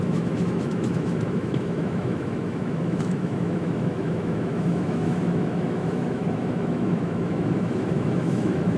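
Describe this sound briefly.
Steady road and engine noise heard inside a moving car's cabin.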